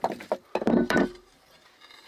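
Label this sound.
firewood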